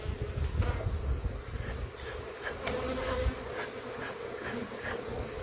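Italian honeybees buzzing around an open hive, a faint steady hum, with a few light clicks.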